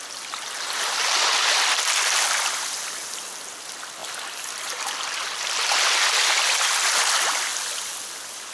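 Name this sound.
waves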